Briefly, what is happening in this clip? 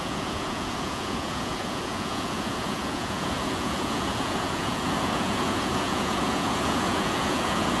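Water pouring over a concrete dam spillway and churning at its foot.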